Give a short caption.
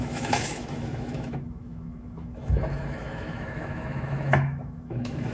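Cricut Maker 3 cutting machine running, its motor-driven rollers feeding the cutting mat in and its tool carriage moving across, with a steady hum and a few clicks.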